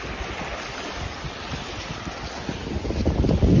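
Wind rumbling on the microphone, a low, uneven buffeting under a steady hiss.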